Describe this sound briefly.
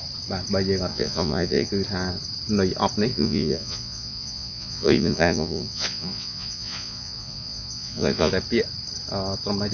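Steady high-pitched insect chorus, typical of crickets, droning without a break, with a man's voice talking in short bursts over it.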